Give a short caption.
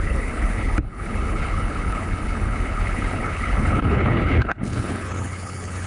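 Light aircraft's engine and propeller droning steadily under rushing wind from the open jump door.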